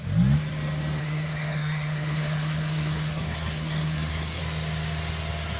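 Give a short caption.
Kubota DC-70 combine harvester's diesel engine.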